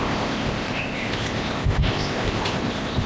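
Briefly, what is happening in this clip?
Steady outdoor background hiss with a few faint scattered clicks and ticks from kittens eating raw meat at a plastic tray.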